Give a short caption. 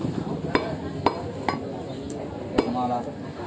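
Butcher's cleaver chopping beef on a wooden log chopping block.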